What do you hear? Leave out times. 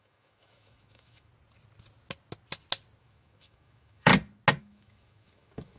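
Trading cards in plastic sleeves and a rigid plastic top loader being handled, making light clicks and taps.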